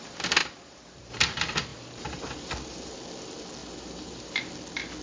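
Hot oil sizzling as churros deep-fry: a steady hiss with scattered sharp crackles and pops.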